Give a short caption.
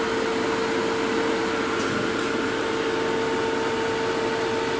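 Fieldpiece MR45 refrigerant recovery machine running steadily just after start-up, a constant motor hum and whine while it recovers refrigerant from the freezer.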